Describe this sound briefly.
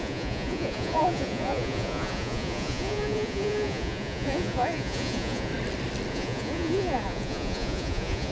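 Steady rush of water pouring through a dam spillway, with faint snatches of voices now and then.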